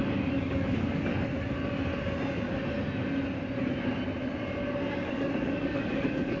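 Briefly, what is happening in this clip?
Double-stack container freight train rolling past: a steady run of wheels on rail with a clickety-clack and a steady squealing whine from the wheels over it.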